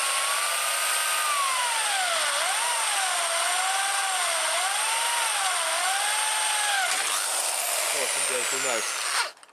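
Hand-held electric drill boring a bolt hole through an aluminium strip and aluminium greenhouse frame. The motor runs steadily with a whine that rises and dips as the bit bites into the metal, and the drill stops shortly before the end.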